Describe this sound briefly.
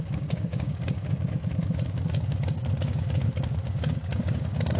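Motorcycle engine running with a rapid, lumpy exhaust pulse.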